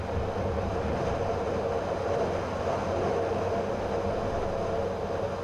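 Steady running noise of a car driving through a road tunnel, heard from inside the cabin: engine and tyre rumble at an even level.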